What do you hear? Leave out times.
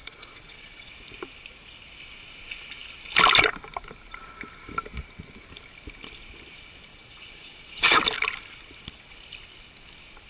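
Water heard by a camera just under the surface, sloshing and bubbling.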